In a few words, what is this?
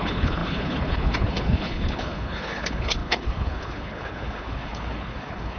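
nuts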